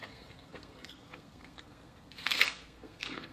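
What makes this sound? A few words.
chewing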